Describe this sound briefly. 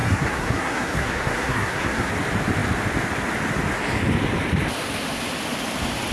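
Small waterfall cascading over rock in a narrow gorge, a steady loud rush of water.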